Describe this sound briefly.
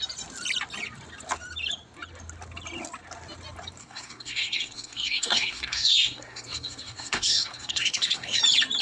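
A flock of budgerigars chattering in short, high chirps and squawks while pecking at seed.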